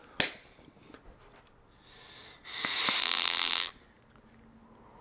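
A sharp click, then a faint hiss from about two seconds in that swells into a loud breathy hiss lasting about a second: a hit being taken on a DNA 250 Color vape mod.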